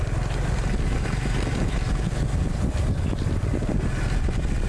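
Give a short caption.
Heavy wind buffeting a helmet-mounted action-camera microphone: a loud, steady low rumble.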